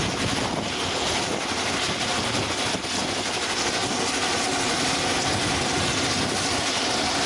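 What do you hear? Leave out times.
A steam tank locomotive and a diesel shunter running side by side on parallel tracks, heard from the steam engine's cab: a steady mix of engine and wheel-on-rail noise with some clickety-clack.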